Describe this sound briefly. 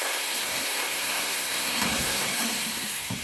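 Scattered knocks and clicks with one loud thump.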